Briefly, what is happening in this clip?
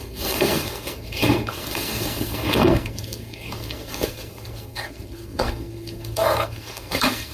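Kitchen handling sounds: scattered clinks and knocks of a ladle, pot and dishes, with some crinkling.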